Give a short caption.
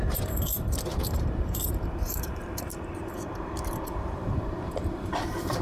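Coins clinking and rattling as a 100-yen coin is fed into a vending machine, a quick run of metallic clicks early on.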